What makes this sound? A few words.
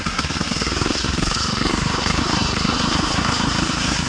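brush cutter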